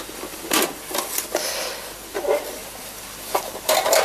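Clicks and light knocks of a small box being handled on a table: one sharp click a little under a second in, then several softer taps and clicks.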